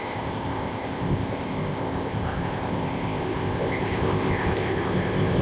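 Racing motorcycle engines heard from across the circuit, growing steadily louder.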